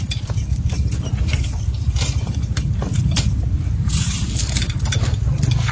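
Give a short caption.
Scattered metallic clicks and clinks of barbed wire being seated in the pivot joint of a Texas Fence Fixer wire-tightening tool while its lever arm is worked.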